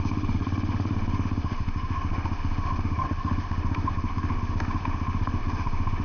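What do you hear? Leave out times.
Motorcycle engine running at a steady speed, with no revving up or down.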